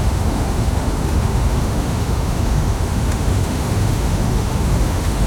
Tempelhofer Feld, Berlin, Deutschland - wind in poplar trees
place revisited, autumn saturday, cold wind
(Sony PCM D50, DPA4060)
Berlin, Germany, 22 November 2014